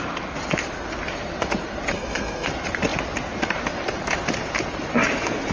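Light, irregular clicks and taps, about three or four a second, from handling a stone tied on a length of paracord.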